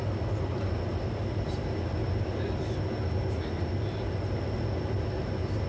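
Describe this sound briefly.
Steady cockpit noise of a Bombardier Challenger 350 business jet on approach: airflow over the airframe and its twin rear-mounted Honeywell HTF7350 turbofans, a deep even rumble with a faint high whine above it.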